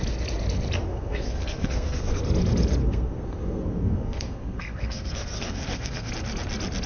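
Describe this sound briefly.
A bird chirping in two long runs of rapid, evenly repeated high chirps.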